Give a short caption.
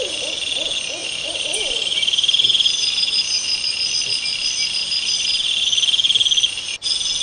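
Night insects, crickets or bush-crickets, chirping in steady repeating pulses, sped up to double speed.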